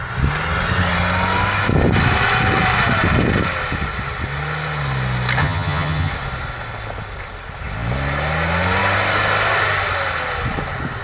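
A UAZ off-roader's engine revving up and down repeatedly as the truck works in deep snow, its pitch climbing and falling several times. There is a burst of rumbling noise on the microphone about one and a half seconds in.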